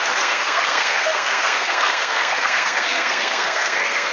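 Comedy club audience applauding steadily after a joke's punchline.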